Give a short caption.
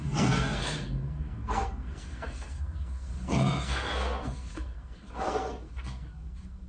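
A man breathing hard while squatting under a loaded barbell.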